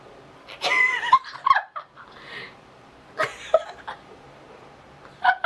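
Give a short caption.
A woman laughing and giggling in three short bursts.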